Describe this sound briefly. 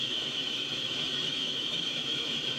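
Double-stack container train's cars rolling steadily past, a continuous rumble of wheels on rail with a steady high-pitched hiss over it, heard through a live webcam's audio played back from a screen.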